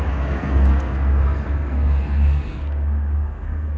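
Outdoor ambience: a steady deep rumble with a broad hiss over it that fades out about three seconds in.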